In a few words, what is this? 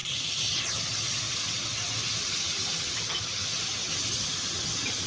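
frying food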